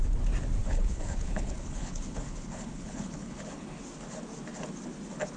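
Light handling noises from a gloved hand working the fittings on an irrigation-system tap: faint rubbing and a few small clicks, the sharpest about five seconds in. A low rumble fades out over the first two seconds.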